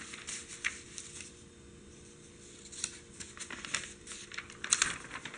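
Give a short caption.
Newspaper pages being turned and smoothed flat by hand: irregular sharp rustles and crackles of the paper, coming in short clusters with quieter gaps between.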